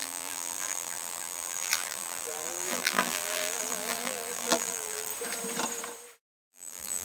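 Insects, crickets or similar, keep up a steady high-pitched chirring, with scattered sharp clicks and a faint wavering tone in the middle. The sound cuts out completely for about half a second near the end.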